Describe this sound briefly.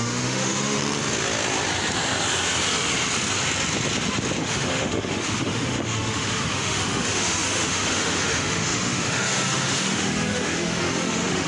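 Honda CB125 motorcycle's single-cylinder four-stroke engine running in city traffic, revving up and easing off a few times.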